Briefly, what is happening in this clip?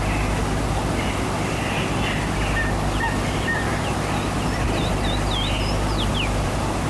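Several birds chirping and chattering.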